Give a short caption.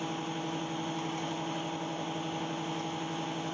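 Makino J3 machining center running while a hob cutter cuts a spline on a steel crankshaft: a steady mechanical whine made of several tones.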